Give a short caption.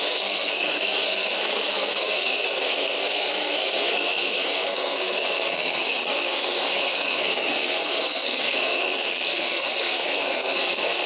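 Zip-line trolley pulleys rolling fast along the steel cable: a steady, loud mechanical whir that holds without a break.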